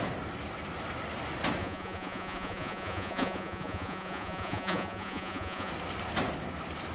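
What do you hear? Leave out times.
Matador 50 bag-making machine running at a steady pace.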